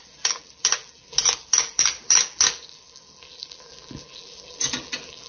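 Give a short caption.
Chicken pieces and sliced onion frying in oil in a stainless steel pot, sizzling, while a utensil stirs them with sharp clinks and scrapes against the metal.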